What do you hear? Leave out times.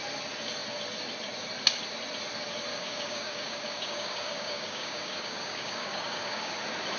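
JYR drum coffee roaster running, a steady rushing noise from the machine.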